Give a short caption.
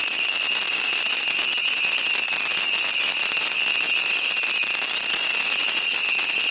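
Fireworks going off without a break: a dense crackle with a steady, wavering high whistle-like tone running through it, and no single big bangs.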